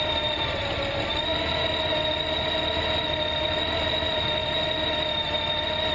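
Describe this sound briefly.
Motorcycle engine running under way, heard from a camera mounted low on the bike.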